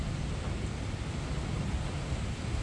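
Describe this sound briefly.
Heavy rain pouring steadily, with the deep rumble of thunder underneath.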